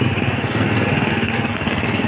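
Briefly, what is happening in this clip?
Motorcycle tricycle engines running close by in wet street traffic, over a steady wash of tyre noise on the rain-soaked road.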